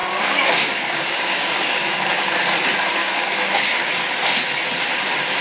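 Fastlane toy car racetrack set running, with a steady rattling clatter of plastic.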